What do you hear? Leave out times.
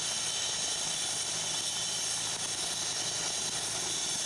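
Two helicopters' turbines and rotors running together: a Eurocopter EC 135 turning on the pad close by and a Bell UH-1D coming in to land. The sound is loud and steady, with a high turbine whine over the rotor noise.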